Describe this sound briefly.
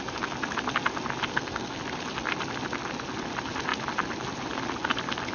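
Bulgogi stew simmering in an enamelled cast-iron pot, a steady bubbling crackle.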